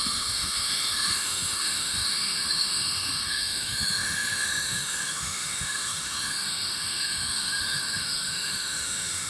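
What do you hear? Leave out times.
Steady hiss of compressed gas rushing through a filler hose into a latex upper-air weather balloon as it inflates.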